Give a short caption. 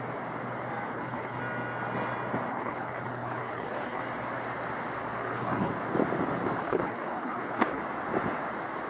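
City street traffic.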